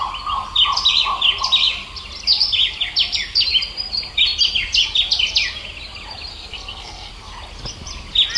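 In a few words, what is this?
songbird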